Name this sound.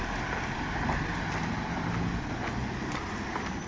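footsteps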